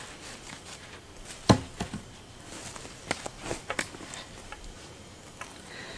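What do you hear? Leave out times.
Wooden-frame bucksaw cutting through a wooden pole, rasping in short, scattered strokes.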